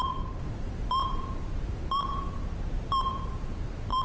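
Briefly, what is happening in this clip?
Old, broken fire alarm beeping.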